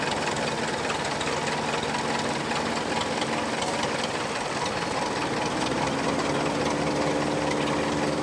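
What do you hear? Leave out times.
Piper Cub floatplane's piston engine and propeller running.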